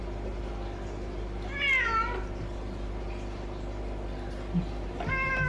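Domestic cat meowing twice: a loud meow that falls in pitch about one and a half seconds in, and a second, slightly falling meow near the end.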